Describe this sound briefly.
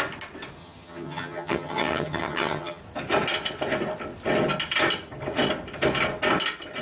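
Metal clicking and scraping inside a truck's steel frame rail as a frame-support bolt is turned by hand into a flange nut held by a wrench.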